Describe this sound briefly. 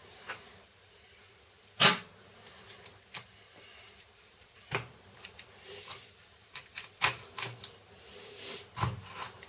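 Small Boker PSK fixed-blade knife jointing a raw whole chicken on a plastic cutting board: irregular sharp knocks and clicks as the blade works through the joints and strikes the board.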